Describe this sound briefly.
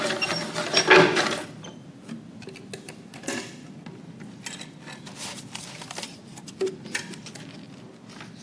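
Wooden lottery drum being handled and its numbers drawn.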